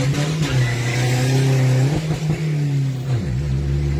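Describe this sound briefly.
Turbocharged 1.9-litre diesel pickup engine, fitted with a larger aftermarket turbo, accelerating hard, heard from inside the cab.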